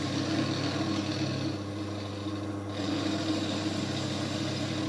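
TAIG micro milling machine running: a steady, light hum from its motor with a rustling sound from the spindle drive. The higher rustle thins for about a second, two to three seconds in, then comes back.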